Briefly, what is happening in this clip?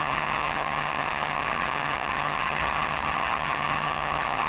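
Several battery-powered Trackmaster toy train engines running together: a steady whirring of their small motors and gears, with occasional light clicks.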